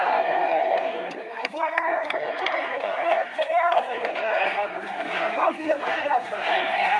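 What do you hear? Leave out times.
Many voices shouting and cheering at once, overlapping, from the crowd of teammates and spectators courtside at a soft tennis match.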